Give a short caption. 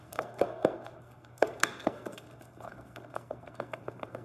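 Epoxy resin being stirred by hand in a plastic mixing container during its three-minute mix, the stirrer scraping and clicking against the sides in quick runs of taps that come and go. A steady low hum runs underneath.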